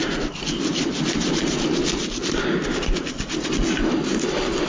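Old toothbrush scrubbing the dirty outside of a Yamaha two-stroke golf cart carburetor: faint, quick back-and-forth brush strokes working off hardened gunk.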